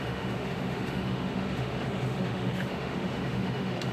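Steady low room hum, with a few faint mouth clicks from chewing.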